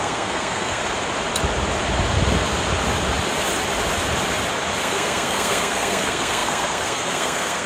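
Sea surf washing and breaking against rocks along a rocky shore, a steady roar of water noise. A louder low rumble swells about one and a half seconds in and lasts around a second and a half.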